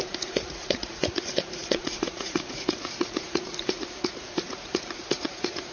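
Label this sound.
spray bottle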